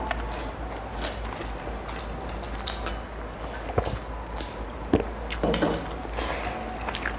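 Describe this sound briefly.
Close-up eating sounds of people biting and chewing soft steamed momos: irregular wet mouth clicks and squishes, with a few louder bites, over a steady low hum.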